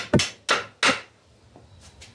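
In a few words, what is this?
hammer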